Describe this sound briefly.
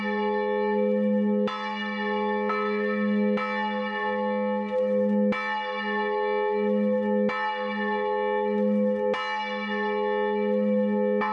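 Bronze church bell swinging in full peal, heard from inside the belfry.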